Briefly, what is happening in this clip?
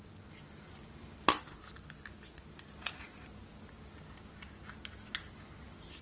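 Hands handling a Kinder Surprise egg's yellow plastic capsule, its paper leaflet and foil wrapper: a few sharp plastic clicks.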